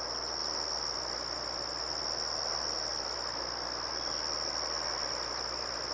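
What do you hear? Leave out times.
A chorus of insects trilling steadily on one high pitch.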